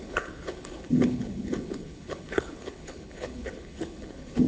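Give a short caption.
A person chewing and biting steamed snake, with many irregular small clicks.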